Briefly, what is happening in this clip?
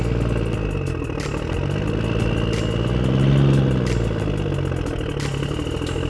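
Engine sound of a remote-control John Deere model tractor pulling a loaded low-loader trailer, revving up and down several times in a rising and falling drone.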